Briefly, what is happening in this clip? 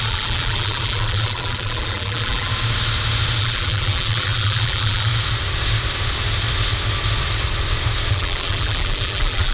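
Racing kart engine running at speed on a lap.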